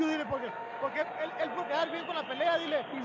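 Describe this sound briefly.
Speech in Spanish: talking in a post-fight ringside interview, over a steady background of arena noise.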